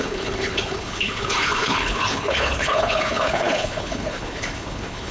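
A shaken cocktail strained from a copper Boston shaker tin through a Hawthorne strainer into a tiki mug: liquid trickling into the mug, with light clinks of ice against the strainer and tin, busiest in the middle.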